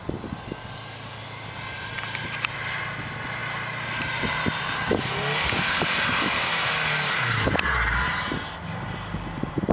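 2004 Subaru WRX STI's turbocharged flat-four engine revving hard while the car spins donuts in snow. It grows louder as the car swings close, is loudest about five and a half to seven and a half seconds in, then drops back.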